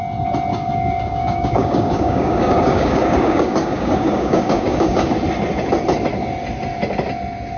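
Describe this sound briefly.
Level-crossing warning bell ringing steadily as a Konan Railway electric train passes over the crossing.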